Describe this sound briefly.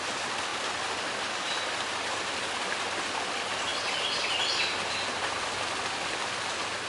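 Small waterfall splashing steadily into a pool.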